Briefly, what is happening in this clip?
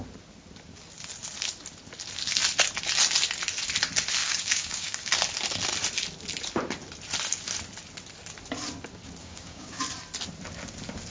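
A shallot being grated on a flat metal grater.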